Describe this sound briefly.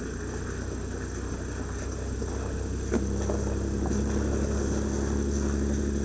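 Off-road 4x4's engine running under load, heard from inside the cab on a rough track.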